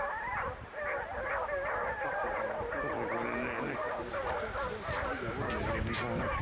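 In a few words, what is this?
hound pack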